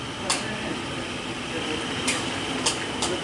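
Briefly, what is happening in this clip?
Long metal tongs clacking against steel woks as cooks toss food over the stoves.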